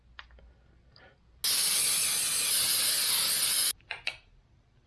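Aerosol spray can hissing in one steady blast of about two seconds that starts and stops abruptly, followed by two quick clicks.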